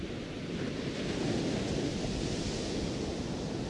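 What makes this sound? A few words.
ocean waves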